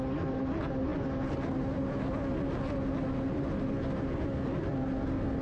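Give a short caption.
Kawasaki stand-up race jet ski's engine held at high revs under full throttle, with rushing water spray.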